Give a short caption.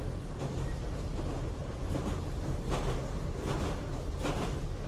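Running sound inside the Kanbara Railway electric railcar Moha 31 under way: a steady low hum and rumble.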